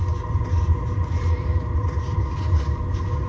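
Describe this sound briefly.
Steady low mechanical hum with a faint constant whine from a heater running inside an ice-fishing tent. Light scattered plastic clicks as a small bait box is opened and handled.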